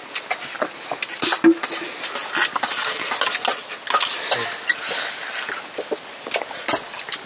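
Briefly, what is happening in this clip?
Metal utensils clinking and scraping against metal dishes: many scattered sharp clicks, irregular, over a faint steady hiss.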